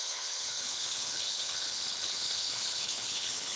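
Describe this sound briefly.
Electric angle grinder with an abrasive disc cutting and grinding a steel vise jaw plate. The motor whine sags in pitch as the disc bites into the metal and climbs back when it eases off, several times over.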